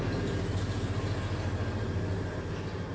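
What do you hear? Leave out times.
A diesel shunting locomotive's engine running with a steady low drone.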